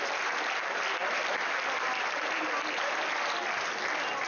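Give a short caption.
Crowd of spectators applauding steadily, with voices among the clapping.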